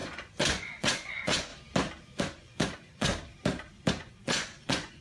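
Steady hammer blows, about two a second, knocking the rear axle assembly of a Suzuki LTZ 400 ATV out sideways through its bearing carrier. Each blow is a sharp knock with a short ring.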